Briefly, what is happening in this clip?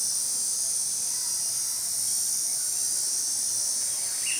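Steady high-pitched insect chorus, a continuous shrill buzz.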